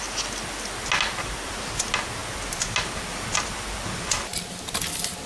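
A few light, sharp clicks and ticks of a small on/off switch and thin resistor leads being handled and bent by hand, spread out over otherwise near silence.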